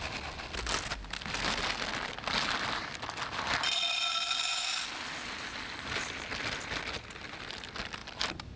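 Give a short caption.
Dry rice grains poured from a plastic bag into a small bowl, a grainy rustling hiss. Later come two sharp knocks of things set down on a wooden table.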